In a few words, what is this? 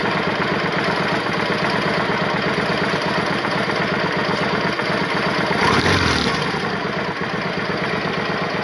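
motorcycle engine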